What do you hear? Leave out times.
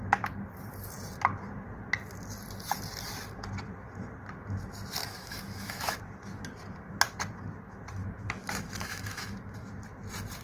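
Cardboard backing of a toy-car blister pack being torn open by hand in several bouts, with crinkling of the clear plastic blister and scattered sharp clicks.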